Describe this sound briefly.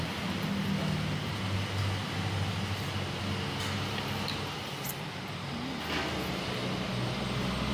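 Steady low rumble of background noise.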